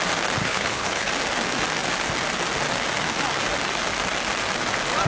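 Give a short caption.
Steady rain falling, an even hiss with no break.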